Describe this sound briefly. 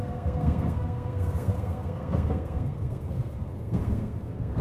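Sapporo streetcar M100-type car M101 running along the line: a heavy low rumble of wheels on rail.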